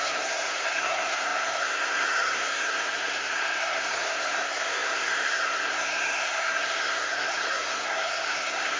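Handheld craft heat gun blowing steadily, a steady rushing whir with a faint hum, drying freshly applied chalk paste on a wooden board. It cuts off suddenly just before the end as it is switched off.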